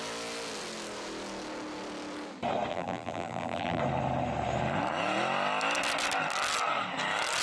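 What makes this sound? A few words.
pickup truck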